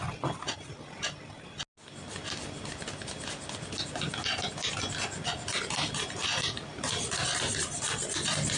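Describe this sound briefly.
Wax crayon scribbling on thick paper.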